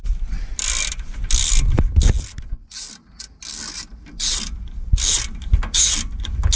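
Ratchet wrench clicking in short bursts, one on each back-swing of the handle, as it works a brake caliper bolt loose, with a pause of about a second midway.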